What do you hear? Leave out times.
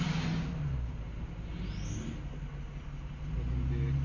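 Diesel pickup truck's engine heard from inside the cab while driving, repeatedly accelerating up in pitch and dropping back. A thin high whistle rises over several of the revs.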